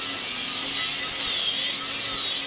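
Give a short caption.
Handheld electric grinder shaping the edge of a G10 fibreglass fin.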